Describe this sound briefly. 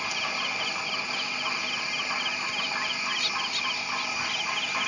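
Tropical riverside forest ambience: insects keep up a steady high-pitched drone while birds give rapid, repeated short chirps.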